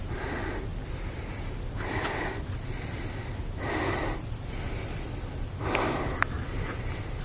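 A person breathing close to the microphone, slow and even, one breath about every two seconds, with a few light clicks.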